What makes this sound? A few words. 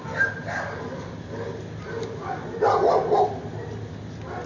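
dog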